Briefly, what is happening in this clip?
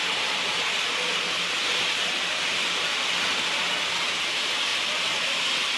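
Steady dense din of brick-factory machinery, a hiss-like roar with no distinct knocks or strokes.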